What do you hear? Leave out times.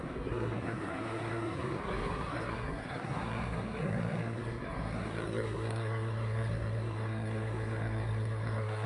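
Massey Ferguson 8055 Magnatrak tractor's 3,300 cc diesel engine running as the tractor is driven, its speed rising and falling several times.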